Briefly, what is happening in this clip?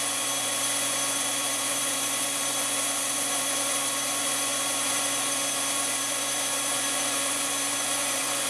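Electric blower running steadily, a constant motor whine over rushing air, drawing wood gas through the gasifier and out the flare pipe.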